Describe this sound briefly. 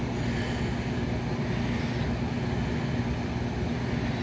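Steady low mechanical hum with a faint hiss over it, unchanging throughout.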